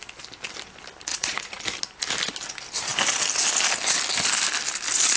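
Clear plastic bags of Lego pieces crinkling as they are handled and opened, with a few small clicks. The crinkling grows louder about three seconds in.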